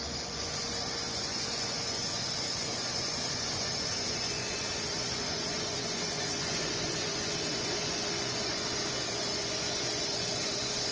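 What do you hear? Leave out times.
Wood-Mizer LX250 band sawmill running, its band blade cutting through a horse chestnut log as a loud, steady, even noise.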